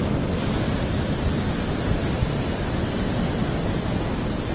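Surf breaking and washing over a rocky shore: a steady rush of sea water with no pause.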